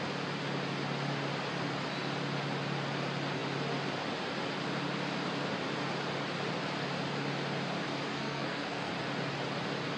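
Steady rushing noise with a low hum under it, unchanging throughout; the ball's hits on the wall do not stand out above it.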